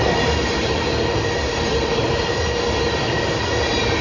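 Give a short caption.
Freight train of tank cars rolling past, steel wheels clattering over rail joints in rhythmic groups as each pair of trucks goes by, over a steady rumble with a high-pitched ringing tone running through it.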